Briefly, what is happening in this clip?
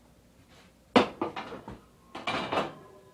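Metal clatter at an open oven as a pumpkin half is set in.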